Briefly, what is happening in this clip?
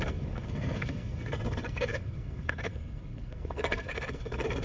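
Small half-round needle file rasping in quick short strokes on a steel fishing hook, cutting the barb, in runs of strokes with short pauses between them. A steady low rumble runs underneath.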